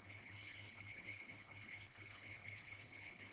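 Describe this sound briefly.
A cricket chirping steadily in an even, fast rhythm of high chirps, with a faint low hum underneath.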